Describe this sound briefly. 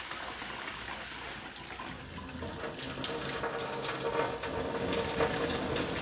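Water rushing into an APEC ROES-PH75 six-stage reverse osmosis filter system as the cold-water supply pressurizes the freshly changed filters.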